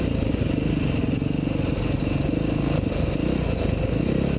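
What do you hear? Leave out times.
Dirt bike engine running hard on a rough trail, heard close up from a camera on the bike. The revs rise and fall as the rider works the throttle and gears, over a constant rattle and clatter of the bike on the rough ground.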